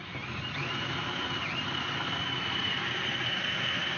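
Cordless drill turning a grain mill and crushing malted grain: a steady motor whine over the rattle and crunch of grain going through the mill. The whine climbs in within the first second and dips once briefly before holding steady.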